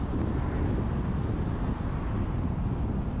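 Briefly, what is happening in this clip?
Steady low rumble of a moving car's road and tyre noise, with wind blowing on the microphone.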